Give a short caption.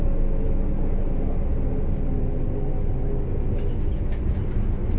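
Škoda 14Tr trolleybus heard from inside while under way: a steady rumble of the running gear and road, with the electric drive's whine gliding up and down in pitch and a few light clicks and rattles.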